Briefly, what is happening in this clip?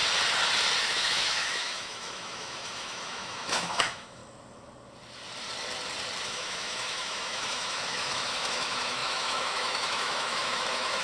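HO scale model passenger train rolling along the track.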